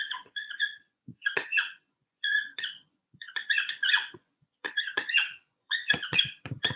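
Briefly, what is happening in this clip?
Dry-erase marker squeaking on a whiteboard as handwritten letters are written: a string of short squeaks at a few fixed pitches, one per stroke, with a few soft knocks among them.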